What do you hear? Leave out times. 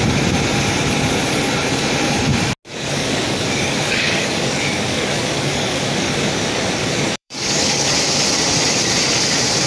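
Belt-driven workshop machine running steadily while it cuts a spinning blue plastic piece into curly shavings.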